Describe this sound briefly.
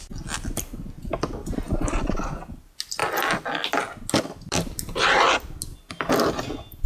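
Plastic spoons, a fork and a knife clicking and scraping against a ceramic bowl while stirring and cutting through soft black jelly pudding.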